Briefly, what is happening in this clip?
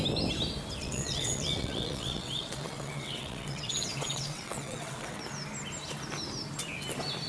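Songbirds singing in repeated runs of quick, falling chirps over a low outdoor rumble.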